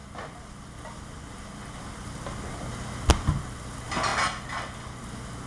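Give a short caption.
Kitchen clatter: metal sauté pans knocking and scraping on a gas range, with a few sharp knocks.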